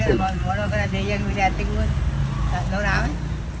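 Speech: a voice talking in short, fairly faint phrases over a steady low background rumble.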